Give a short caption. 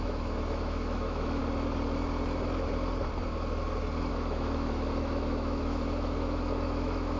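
BMW GS Adventure motorcycle engine running under way, heard from the rider's seat with wind noise, its note shifting up and down with the throttle.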